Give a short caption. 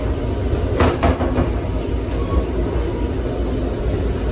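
Steady low rumble of a Siemens Venture passenger coach rolling along the track, heard from inside its bathroom.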